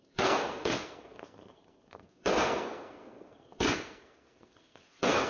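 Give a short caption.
A 30-shot multi-colour aerial firework cake (Supreme Fireworks Rock Dance) firing shot after shot.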